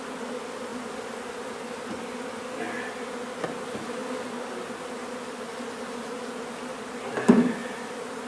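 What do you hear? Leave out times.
A honey bee colony buzzing steadily as its comb is cut out and handled. A few sharp knocks from wooden frames being handled break in.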